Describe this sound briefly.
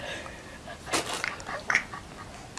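A baby biting and sucking on a lemon wedge: scattered small wet mouth clicks and smacks.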